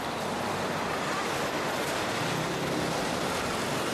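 Steady city street traffic noise: a continuous wash of cars and scooters on a multi-lane road, with a low engine hum swelling briefly in the middle.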